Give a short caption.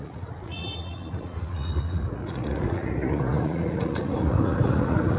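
Street traffic heard from a moving e-bike: a steady low rumble.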